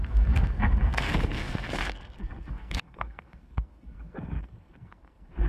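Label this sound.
water splashing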